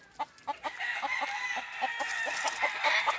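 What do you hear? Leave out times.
Roosters in their pens.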